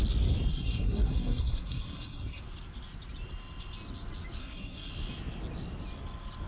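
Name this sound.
wind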